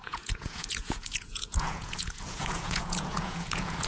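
Wet ASMR mouth sounds made right up against a foam-covered microphone: mic kissing, with many sharp lip and tongue clicks, and from about halfway a steady low rumble under the clicks.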